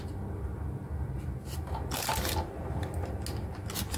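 Silicone spatula spreading thick cake batter in a parchment-lined baking pan: faint, scattered scrapes and soft paper rustles, with one louder scrape about two seconds in.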